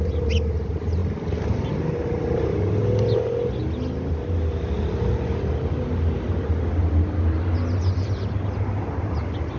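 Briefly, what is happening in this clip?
A steady low rumble with scattered short, high bird chirps over it.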